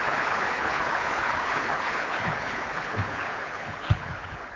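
Audience applauding, the clapping slowly dying away toward the end. A single low thump about four seconds in.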